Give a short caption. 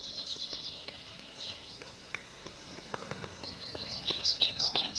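Small songbirds chirping.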